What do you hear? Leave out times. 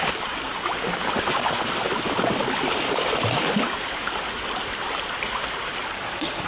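Domestic ducks bathing in a shallow stream.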